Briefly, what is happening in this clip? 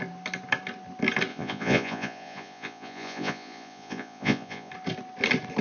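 A steel rake pick scraping in and out of a Security Solutions 5-pin tumbler cylinder lock, setting off quick, irregular runs of small metallic clicks from the pins.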